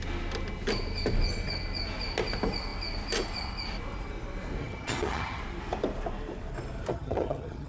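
A plastic engine-bay cover being unbolted with a hand driver and lifted off: scattered clicks and knocks of tool and plastic over a steady low hum. A fast-pulsing high tone starts about half a second in and stops about three seconds later.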